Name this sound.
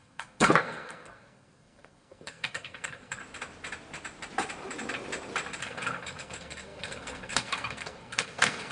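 test bench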